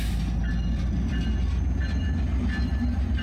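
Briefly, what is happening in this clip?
A CSX GP40-3 diesel locomotive blows its horn for a grade crossing in the long, long, short, long pattern.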